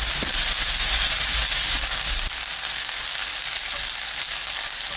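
Sliced celery stir-frying in olive oil over high heat: a steady sizzle with light clicks and scrapes of a spatula tossing it.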